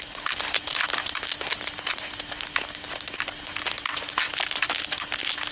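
Needle-nose pliers picking PLA support material out of a 3D-printed TPU shoe: a quick, irregular run of small sharp clicks and crackles as the brittle supports snap and break away.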